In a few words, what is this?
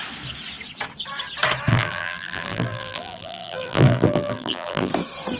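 chicken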